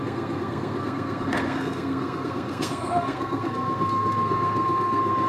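Wakayama Electric Railway 2270 series electric train running, heard from inside the passenger car: a steady rumble with a couple of sharp clicks. A steady high-pitched tone joins about halfway, and the sound grows a little louder.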